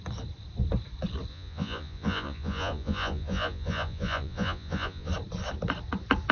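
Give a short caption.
Metal spoon stirring a frothy drink in a stainless-steel tumbler, clinking against the inside of the cup.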